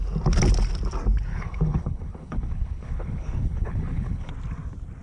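Wind buffeting the microphone over open sea, with scattered short knocks and clicks from gear being handled on the kayak. The rumble is heaviest in the first two seconds and eases after that.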